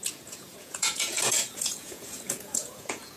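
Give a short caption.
Spoon and fork clicking and scraping on ceramic plates while eating boiled eggs: scattered light taps.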